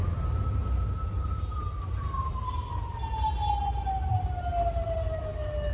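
Electric metro train's motor whine falling slowly and steadily in pitch as the train slows, with a fainter higher tone sliding down alongside it, over a steady low rumble.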